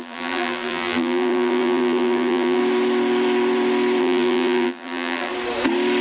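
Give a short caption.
Union Pacific Big Boy No. 4014's steam chime whistle sounding a chord of several steady notes: one short blast.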